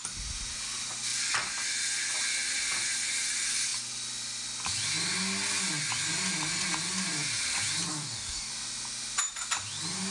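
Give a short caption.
Small electric bead-drilling machine running, its motor spinning a fine drill bit into wooden beads: a steady high-pitched whirr with a few brief knocks.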